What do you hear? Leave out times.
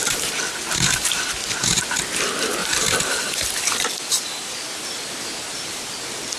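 Knife blade of a multi-tool shaving and carving wood out of a notch in a branch.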